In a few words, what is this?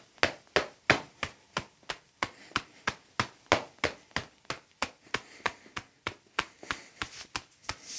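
hand percussion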